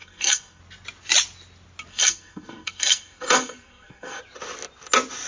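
A kitchen knife slicing through raw carrot and striking a steel table top, a crisp chop about once a second, with two louder strikes in the second half.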